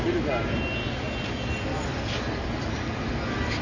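Steady low rumble of vehicles and traffic, with people talking among them; one voice is heard briefly at the start.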